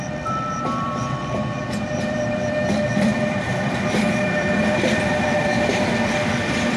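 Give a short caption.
Electric-hauled passenger train of Intercity coaches running past on the near track: a steady rumble of wheels on rail, with the clickety-clack of wheels over the rail joints.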